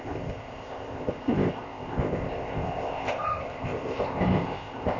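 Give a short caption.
An electric commuter train running at speed, heard from inside the car: a steady rumble with a faint steady high whine.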